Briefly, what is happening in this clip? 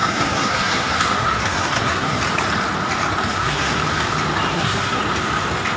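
Engine-driven construction machinery running steadily, with a constant high whine over the engine noise and scattered faint clicks and knocks.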